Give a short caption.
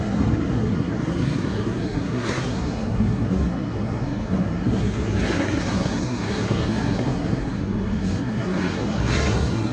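Steady engine and road noise heard from inside a moving car.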